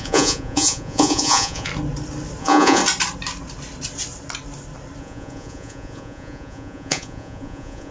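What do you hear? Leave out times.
Metal cooking pans knocking and scraping together as boiled rice is tipped and scraped from one pan into another.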